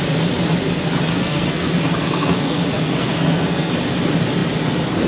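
Fully automatic coffee machine making a large cappuccino: a steady hum and hiss as it pumps and dispenses into the cup.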